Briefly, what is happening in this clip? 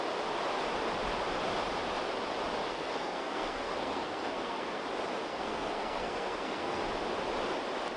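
Heavy storm surf breaking on a rocky shore: a continuous, steady rush of waves, with wind blowing over it.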